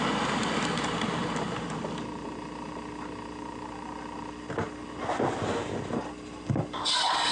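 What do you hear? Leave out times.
Train pulling in and slowing to a stop.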